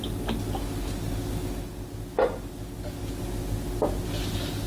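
Bottles of soy sauce and sesame oil being handled over a glass container of seasoning sauce: a few faint ticks of liquid in the first second, a sharp knock about two and a half seconds in, and a lighter knock at about four seconds.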